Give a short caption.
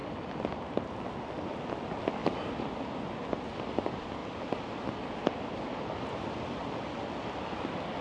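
Steady rain.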